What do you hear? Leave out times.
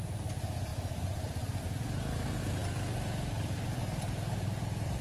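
Motor vehicle running steadily.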